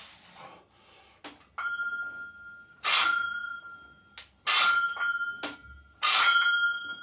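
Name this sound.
barbell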